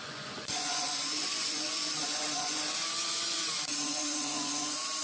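Electric angle grinder fitted with a sanding pad, running and sanding pine wood, its motor pitch wavering as it is pressed into the wood. It starts abruptly about a second in.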